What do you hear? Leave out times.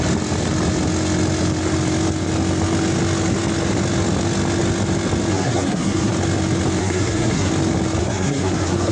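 Motorcycle tricycle's engine running at a steady speed.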